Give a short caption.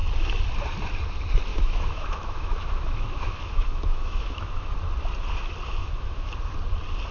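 Whitewater kayak running down a fast, high creek: a steady rush of water along the hull, broken by irregular splashes of paddle strokes, over a low rumble.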